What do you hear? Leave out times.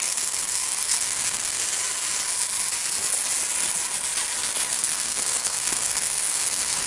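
MIG welding on steel plate: a few light clicks and taps.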